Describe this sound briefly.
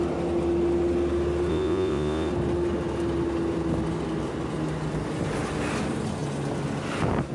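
Engine and road noise heard from inside an open-sided 4x4 jeep driving on a paved road: a steady hum whose pitch drifts slowly as the speed changes.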